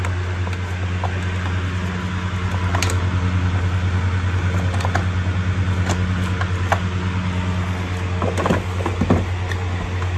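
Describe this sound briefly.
Scattered clicks and light knocks of a circuit board and the plastic housing of a vacuum cleaner being handled as the board is fitted into place, over a steady low hum.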